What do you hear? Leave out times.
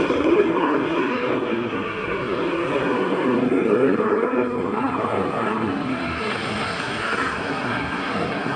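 Military jet's engine noise as it flies a display overhead.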